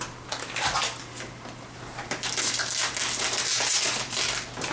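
Foil pack of Panini Mosaic soccer trading cards crinkling and tearing as it is pulled open by hand. A run of small crackles builds in the second half, with the sharpest one near the end.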